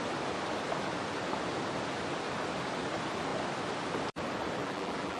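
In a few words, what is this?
stream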